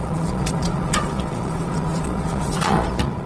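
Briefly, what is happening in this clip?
Spin-on diesel fuel filter being unscrewed by hand from its housing: light clicks and scrapes as it turns.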